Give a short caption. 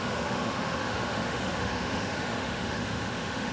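Steady hiss with a low hum from a wok of pork and liver stew cooking on the stove.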